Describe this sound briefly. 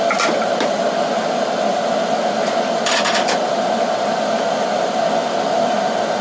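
Ice cubes in an ice-water bath giving scattered sharp clicks and crackles as they crack and settle around a glass beaker. A steady hum runs underneath.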